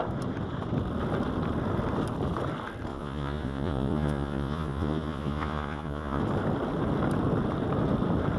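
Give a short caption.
Mountain bike riding fast down a dirt singletrack: a steady rush of tyre noise on the dirt with wind buffeting the handlebar-mounted camera's microphone, and scattered knocks and rattles of the bike over bumps.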